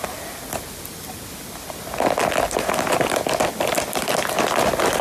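Wrapping paper crinkling and rustling as it is folded around a present, starting about two seconds in after one soft click.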